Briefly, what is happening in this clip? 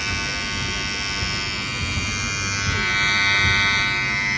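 Vetmor cordless hair clipper running with a steady electric buzz.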